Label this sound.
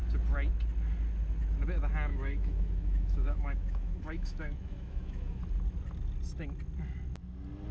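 car engine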